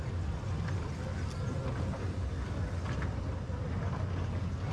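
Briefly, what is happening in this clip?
A steady low rumble that does not change, with faint voices in the background.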